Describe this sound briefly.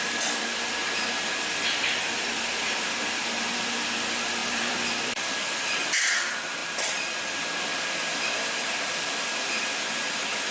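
Steady machine noise from an induction brazing rack for diamond saw blades.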